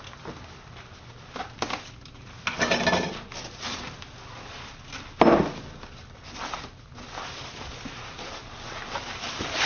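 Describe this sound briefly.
Plastic packaging being cut and pulled open by hand: crinkling plastic wrap, bubble wrap and foam sheeting, with scattered clicks and knocks as things are handled on a wooden workbench.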